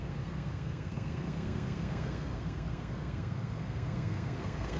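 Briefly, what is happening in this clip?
Steady low rumble of a scooter riding through city traffic, with other vehicles around it.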